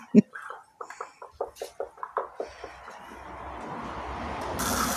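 Water spraying from a garden hose wand aimed up at a porch's eaves. The hiss builds steadily, and a sharper, higher hiss starts suddenly near the end. A few faint knocks come before it.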